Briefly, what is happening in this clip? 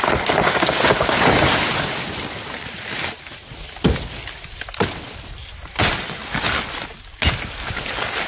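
A series of about six sharp knocks at uneven intervals.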